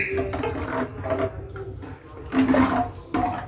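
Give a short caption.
Metal ladle stirring thin kadhi in a metal pan: liquid sloshing with irregular scrapes and clinks of the ladle against the pan.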